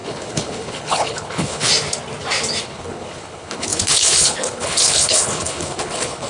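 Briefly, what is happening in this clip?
Water poured from a mug splashing over a wet calf's back and onto a concrete floor, in uneven splashes.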